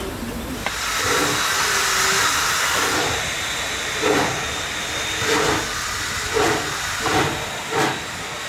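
Steam locomotive hissing steam. About three seconds in it sets off with exhaust chuffs that come quicker as it gathers speed, each blast hissing with steam from the open cylinder drain cocks.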